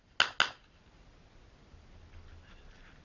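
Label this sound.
pistol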